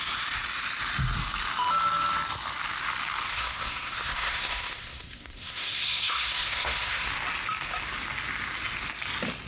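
Thin slices of hanwoo beef sizzling in a hot black skillet: a steady frying hiss that dips briefly twice as the slices are lifted and turned with metal tongs.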